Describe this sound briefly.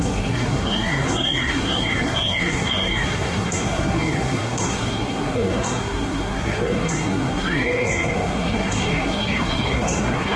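Outdoor birdsong over a steady low background noise.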